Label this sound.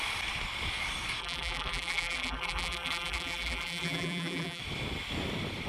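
wind noise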